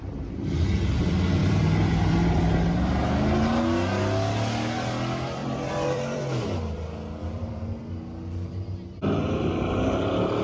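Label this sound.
truck engine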